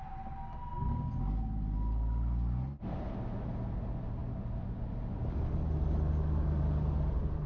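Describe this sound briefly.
Engine and road noise of a small van driven at speed, heard from inside the cab.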